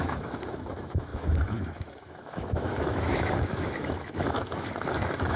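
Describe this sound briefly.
A small wooden sailboat being rowed with long oars from a sliding seat: water washing and gurgling around the hull and oar blades, with irregular knocks from the oars and gear, and wind on the microphone.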